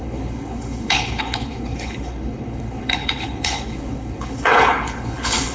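Metal hand tools clinking: a few light clicks and taps, then one louder clank about four and a half seconds in, as sockets are tried on a bolt to find its size.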